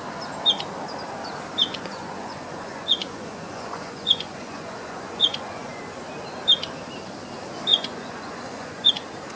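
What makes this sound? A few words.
bluethroat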